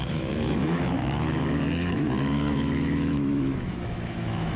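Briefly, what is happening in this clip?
Onboard sound of a 450-class racing quad's engine at race pace, revving up and falling back again and again as the throttle is opened and closed, with a few brief drops where the throttle is shut off.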